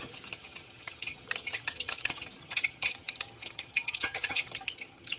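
Jackfruit pakoras deep-frying in hot oil in a kadhai: a steady sizzle full of small crackles and pops, with a perforated metal spatula turning the fritters near the start.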